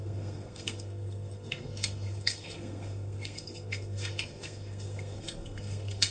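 A lemon half speared on a fork being squeezed and twisted over raw chicken breasts in a plastic tub: scattered small clicks, squelches and drips of juice. A steady low hum runs underneath.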